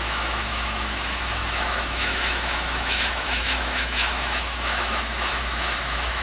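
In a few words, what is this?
airbrush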